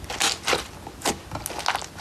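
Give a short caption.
Hands stretching, poking and kneading glossy glitter slime: irregular sticky clicks and pops.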